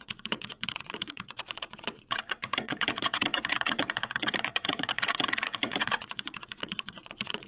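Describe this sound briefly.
Skyloong GK61 60% mechanical keyboard with Gateron Optical Brown tactile switches being typed on steadily.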